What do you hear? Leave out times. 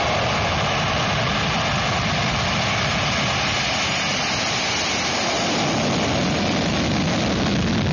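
An F-4 Phantom's twin turbojets running loud and steady on the takeoff roll, with the afterburners lit.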